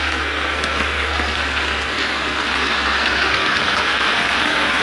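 HO scale model train rolling past on its track: a steady whirring rush of small metal wheels on the rails, with faint scattered clicks, and a low hum underneath that drops away a little over halfway through.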